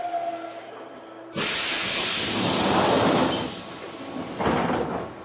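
Compressed air hissing from the pneumatic system of a Keihan 2600 series train: a loud hiss that starts suddenly about one and a half seconds in, runs for about two and a half seconds and fades, then a second, shorter hiss near the end.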